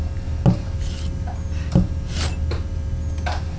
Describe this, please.
Sound effects > Objects / House appliances
Scraping on the inside of a jar